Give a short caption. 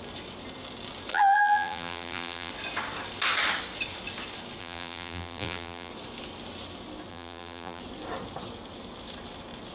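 Steady faint sizzling hiss of food frying, with a spoon scooping cooked Mexican rice out of a stainless steel braiser.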